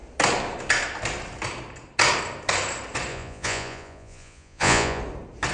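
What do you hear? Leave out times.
Hands and forearms striking the arms and trunk of a wooden Wing Tsun dummy (mook yan jong).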